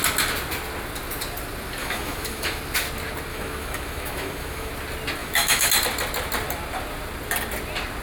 No., Liáoníng St, Taipei, Taiwan - construction
Taipei City, Taiwan, November 2012